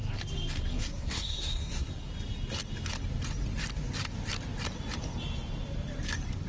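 Scales being scraped off a large catla with a toothed fish scaler: quick repeated rasping strokes, about two or three a second, over a steady low rumble.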